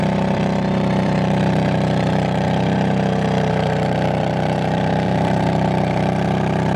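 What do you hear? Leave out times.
Garden tractor engines running hard as pulling tractors drag a weight-transfer sled, one steady engine note after another with sudden changes between tractors.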